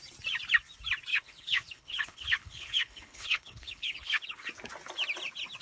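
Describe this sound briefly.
A flock of young chicks peeping continuously.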